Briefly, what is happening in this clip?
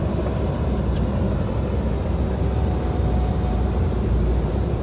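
JCB 3DX backhoe loader's diesel engine running steadily while the backhoe digs soil.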